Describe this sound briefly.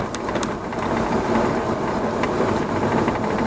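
A car driving slowly on a gravel road, heard from inside the cabin.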